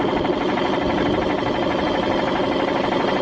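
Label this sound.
air compressor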